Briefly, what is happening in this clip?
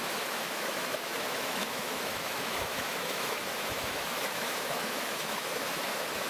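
A shallow, rocky river rushing over rapids: a steady, loud roar of white water tumbling over rocks.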